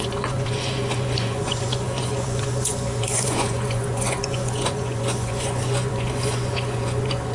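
Close-miked biting and chewing of a breaded chicken tender, with small crunches and wet mouth clicks that are thickest about halfway through, over a steady low hum.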